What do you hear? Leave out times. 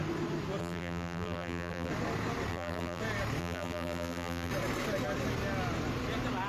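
Voices talking over the steady hum of a large road vehicle's engine running close by.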